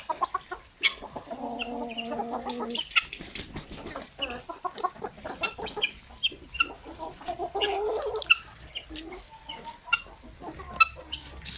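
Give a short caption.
A flock of domestic chickens clucking and calling, with a few longer drawn-out calls among the short clucks and scattered sharp clicks.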